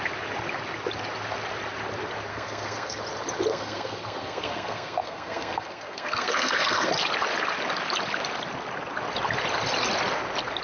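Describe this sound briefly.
Water rushing and splashing along a canoe's hull and wake as it runs under power.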